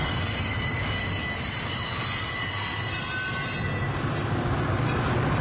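Train rolling past with a steady low rumble and a high, steady wheel squeal that dies away about three and a half seconds in.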